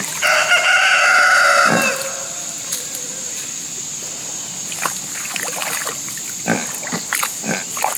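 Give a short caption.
Pigs wallowing in a shallow mud puddle: scattered small wet splashes, knocks and occasional grunts.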